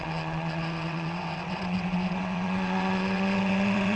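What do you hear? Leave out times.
Onboard sound of a 1991 Kookaburra Formula Ford 1600's Ford Kent four-cylinder engine at racing speed.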